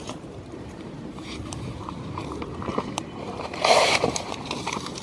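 Small campfire of dry twigs and kindling crackling with scattered sharp pops. About four seconds in there is a louder crunching rustle.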